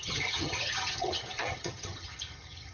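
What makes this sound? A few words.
water tap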